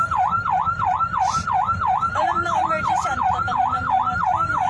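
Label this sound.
siren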